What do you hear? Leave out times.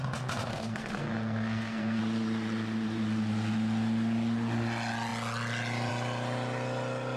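Ford Escort RS Cosworth rally car engine running hard at high revs up a hill climb.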